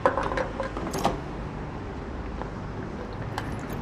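Motorcycle's locking fuel filler cap being shut and locked with its key: a cluster of metallic clicks and key jingles in the first second or so, then a few faint ticks near the end, over a steady background noise.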